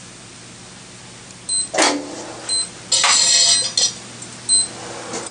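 A small electric kiln's door clanks open, metal scrapes as the stainless-steel mesh screen with the fired piece is drawn out, and the door shuts with a clunk. A few very short high beeps sound among these noises.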